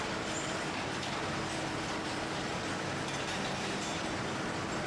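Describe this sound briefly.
Steady machinery din of a cathode ray tube production line, a constant mechanical noise with a faint steady hum and scattered light clicks.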